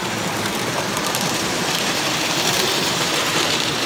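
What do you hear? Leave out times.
Tri-ang TT gauge model train running on its track.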